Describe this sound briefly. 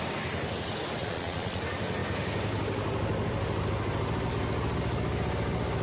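T-25 tractor's two-cylinder air-cooled diesel engine running steadily while mowing, heard from the driver's seat. A steady low drone, with a hiss on top that swells and fades a few times.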